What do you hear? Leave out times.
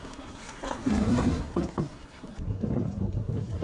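A fishing kayak being brought ashore and hauled out at a launch: water swishing along the hull, with irregular knocks and rattles as it is handled and moved.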